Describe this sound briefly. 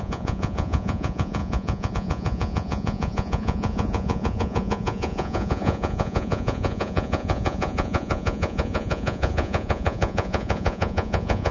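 Sumitomo 130 excavator's diesel engine running steadily with an even, fast pulsing beat while its bucket digs stony soil.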